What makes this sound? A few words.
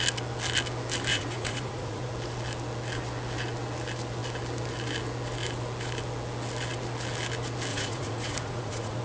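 straight razor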